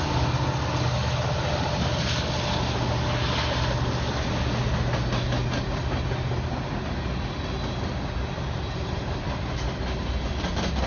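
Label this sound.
freight train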